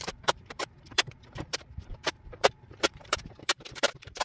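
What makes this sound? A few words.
plastic sheet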